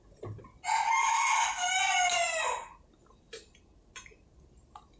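A rooster crowing once, a single call of about two seconds starting about a second in, its pitch dropping at the end.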